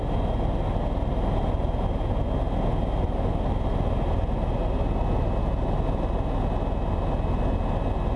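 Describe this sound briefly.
Helicopter in flight heard from inside the cabin: a steady drone of rotor and engine, with a faint high whine above it.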